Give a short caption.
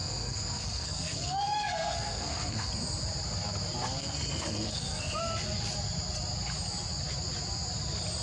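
Steady insect chorus in tropical forest, a continuous high-pitched buzz at two pitches.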